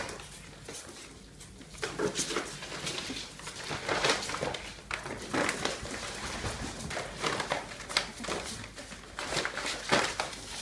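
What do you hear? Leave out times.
Ferrets scrabbling over and burrowing under a chicken-feed sack: irregular rustling and crinkling of the sack mixed with claw scratches on the tiled floor, coming and going in short flurries with brief lulls.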